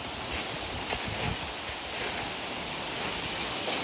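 Footsteps on a gravel path: a few soft, irregular crunches over a steady outdoor background hiss.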